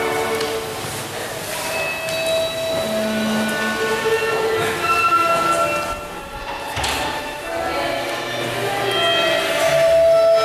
Martin Buber St, Jerusalem - Corridor at Bezalel Academy of Art and Design.
Bezalel Academy of Art and Design.
Gallery, corridor, Sound work.